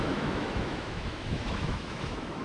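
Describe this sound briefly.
Ocean surf breaking and washing up the beach in a continuous rush of water that rises and falls as each wave comes in and draws back. Wind buffets the microphone underneath it.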